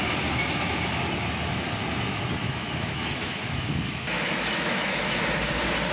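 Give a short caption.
Heavy trucks loaded with sugarcane driving past with engines running.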